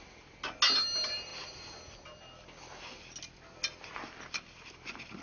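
Steel clanking at the anvil: one sharp clank with a ringing tail about half a second in, then lighter metal clinks as steel tongs grip the hot hardy tool and lift it out of the anvil's hardy hole near the end.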